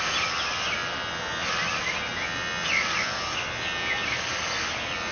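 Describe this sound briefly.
Electric hair clippers buzzing steadily as they shave long hair off a man's head.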